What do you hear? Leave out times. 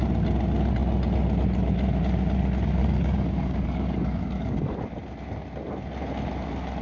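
Engine of a 1949 International rat-rod pickup idling steadily.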